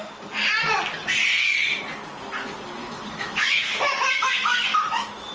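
Baby laughing hard in repeated bursts of squealing giggles and belly laughs, with a lull of a second or so midway.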